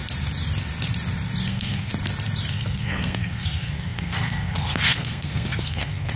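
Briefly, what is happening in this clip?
A large Great Pyrenees–German Shepherd mix dog gnawing a cedar stick: irregular sharp cracks and crunches of the wood under its teeth.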